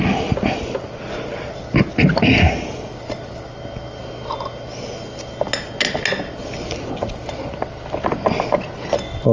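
Light metallic clinks and taps of hand tools and small metal parts being handled while the scooter's belt transmission is reassembled, coming in a few scattered clusters: around one and a half seconds in, around five and a half seconds in, and again near the end.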